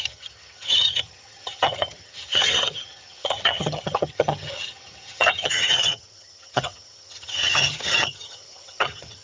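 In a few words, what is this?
scraping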